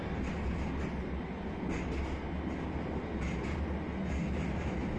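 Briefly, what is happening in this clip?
Tram rolling along its rails, heard from inside the passenger car: a steady rumble of wheels and running gear with scattered clicks and rattles.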